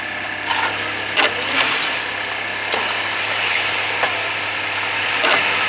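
Steady background noise of city street traffic, with a few short knocks and rustles and a brief hiss about two seconds in.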